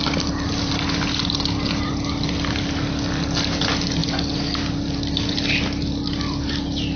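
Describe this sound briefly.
Domestic ducks dabbling with their bills in a shallow dish of wet feed: soft wet slurping and splashing, with a few sharp clicks.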